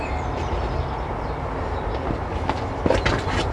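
Steady low background rumble, with a few faint knocks near the end.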